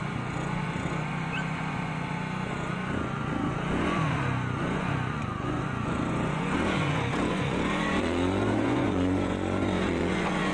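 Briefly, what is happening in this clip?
Alpha moped's single-cylinder four-stroke engine running cold with the choke fully off. It revs up and drops back a couple of times as the bike pulls away and changes up through the gears.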